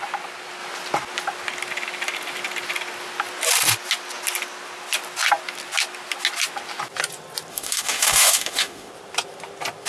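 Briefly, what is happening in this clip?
Metal tools and small-engine parts clicking and clinking as a flywheel puller is fitted to the engine's finned flywheel.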